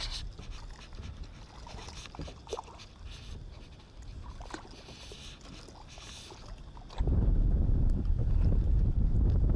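A small whiting hooked on a topwater lure skittering and splashing at the water's surface as it is drawn to a kayak, heard as light scattered splashes and ticks. About seven seconds in, loud low wind rumble on the microphone starts suddenly and covers everything.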